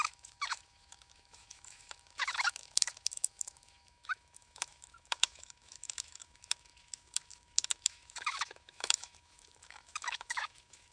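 Plastic case of a Sharp PC-G850 pocket computer being pried at with a tool: spurts of creaking and scraping with small sharp clicks, coming and going several times as the tool is worked at the seam.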